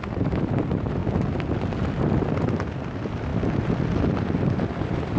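Ocean surf washing and breaking, with wind buffeting the microphone in low, gusty rumbles.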